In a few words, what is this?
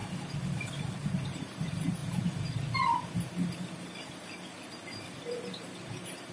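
construction machinery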